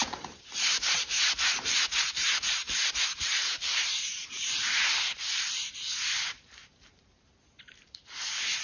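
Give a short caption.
Cloth rubbing hard on a quartz worktop in quick back-and-forth scrubbing strokes, in runs broken by short pauses.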